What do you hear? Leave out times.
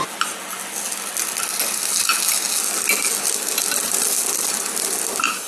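Battered gimmari (fried seaweed rolls) sizzling and crackling in hot oil in a saucepan, with sharp taps of chopsticks against the pan.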